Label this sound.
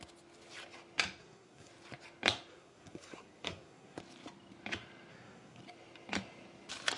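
card pack wrapper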